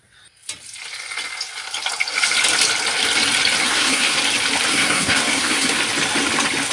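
Par-cooked potato chips lowered into hot oil in a chip pan for their second fry. The oil starts sizzling about half a second in and builds over the next two seconds into a steady, crackling boil around the chips.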